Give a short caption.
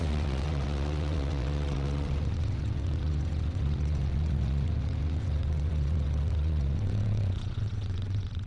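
ATV engine running steadily under load.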